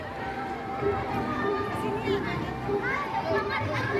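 Several voices talking at once, children among them, with no single clear speaker standing out.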